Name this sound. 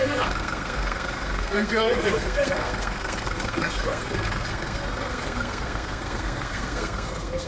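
vehicle engine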